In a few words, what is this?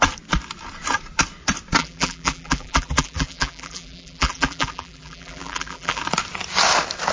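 pouring gravel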